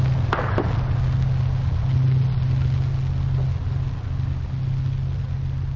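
1944 wartime field recording of a battlefield: a steady low drone with three sharp distant shots, two close together about half a second in and one near the end.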